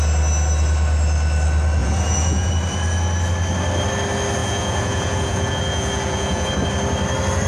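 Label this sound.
diesel locomotive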